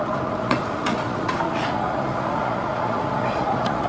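Hot ghee sizzling steadily around fox nuts (makhana) frying in a non-stick pan, with a few faint crackles scattered through.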